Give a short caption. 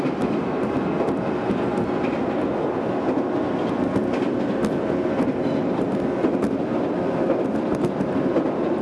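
Running noise inside a JR 415-series AC/DC electric multiple unit at speed: a steady rumble of wheels on rail, with the clickety-clack of rail joints passing under the car.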